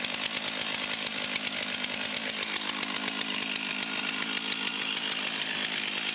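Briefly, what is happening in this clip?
Stihl MS 461 two-stroke chainsaw running at full throttle.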